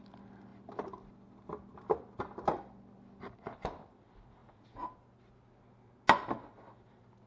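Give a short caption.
Scattered light knocks, taps and rustles of kitchen handling.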